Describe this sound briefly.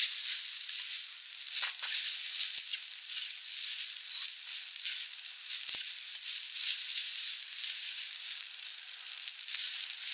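Glass noodles sizzling in hot oil in a wok.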